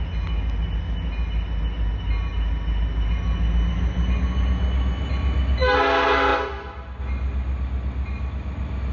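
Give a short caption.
Steady low diesel-engine rumble under loud air-horn blasts.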